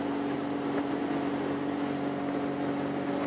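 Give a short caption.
Malibu ski boat's inboard engine running steadily at towing speed, with water rushing along the hull and wake.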